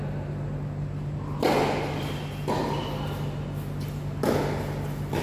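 Tennis ball struck by rackets and bouncing during a doubles rally: four sharp hits, the loudest about one and a half seconds in, then others at roughly one-second gaps. A steady low hum runs underneath.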